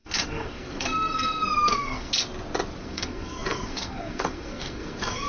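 A kitten meowing faintly three times: a long, falling meow about half a second in, then two shorter rise-and-fall meows near the middle and near the end, with scattered soft clicks between them.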